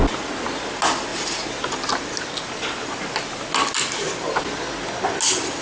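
Light clicks and taps, about eight, spread a second or so apart: a thin metal pick flipping open the latches of a laptop's ribbon-cable (ZIF) connectors and touching the metal keyboard plate.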